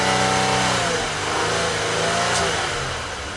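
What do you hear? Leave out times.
A 2011 Ford Taurus Limited's 3.5-litre V6 revved in park, heard inside the cabin.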